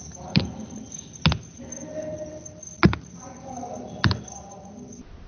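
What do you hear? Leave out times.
Computer mouse clicks: six sharp single clicks at uneven intervals, over a faint steady high hiss.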